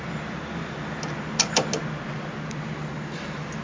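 Two sharp metallic clicks about one and a half seconds in, close together, from hand work on the outdoor unit's power terminal block as the supply wires are moved. A steady low machinery hum runs underneath.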